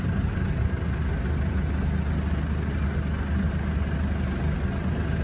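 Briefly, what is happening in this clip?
Long-tail boat engine running steadily, a loud low drone with no change in speed.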